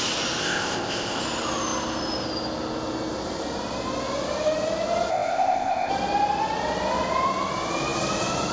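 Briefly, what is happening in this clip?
Kintetsu 9020-series and 8600-series electric train pulling out of an underground platform.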